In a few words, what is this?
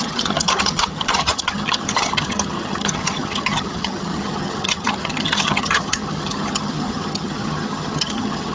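plastic packaging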